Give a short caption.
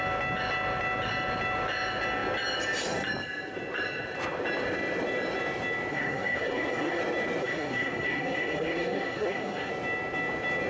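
GO Transit commuter train of bilevel coaches passing over a level crossing.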